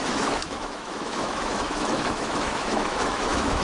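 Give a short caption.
Water rushing and lapping as a small river boat moves along.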